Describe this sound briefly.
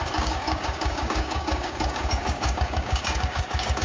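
Sanedo mini tractor's single-cylinder diesel engine running under load in a fast, even beat, pulling a weeding hoe between crop rows.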